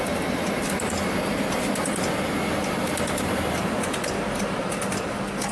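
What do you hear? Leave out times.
Pulsed laser welder firing on stainless steel.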